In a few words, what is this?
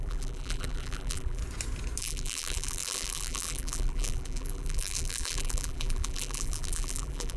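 foil wrapper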